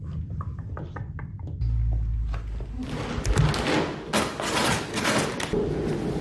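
A brown paper mailer bag rustling and crinkling as it is picked up and slit open with a utility knife, with a couple of sharp crackles. Faint ticks come first.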